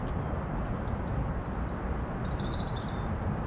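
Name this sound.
songbird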